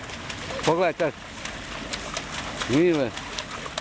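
Young children's voices calling out without words: two short calls about a second in and one longer call, rising then falling in pitch, about three seconds in.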